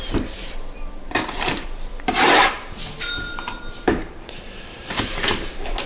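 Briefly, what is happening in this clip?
Hands handling and opening a cardboard trading-card box: irregular rubbing, sliding and rustling of cardboard and plastic card holders.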